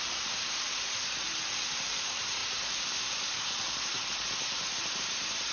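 Shredded zucchini, carrot and onion frying in a pan: a steady sizzling hiss.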